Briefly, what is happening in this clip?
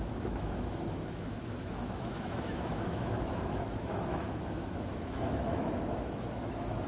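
Tunnel boring machine's cutterhead turning and grinding through the last of the rock face as it breaks through into the shaft: a steady, heavy rumble.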